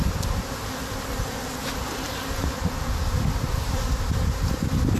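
Honeybees buzzing around an open hive: a steady hum, with irregular low rumbling and bumps over it.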